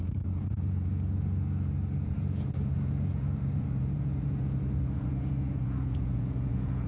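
Dennis Dart single-deck bus's diesel engine driven hard at speed, heard from inside the saloon as a loud, steady low drone over road noise.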